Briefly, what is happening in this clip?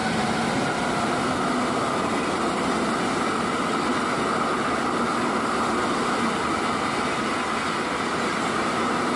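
Freight train of empty container flat wagons rolling past close by, a steady rumble and rattle of steel wheels on the rails.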